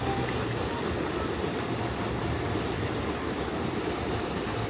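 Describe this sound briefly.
Shallow creek rushing over stones: a steady, even water noise, heavy in the low end.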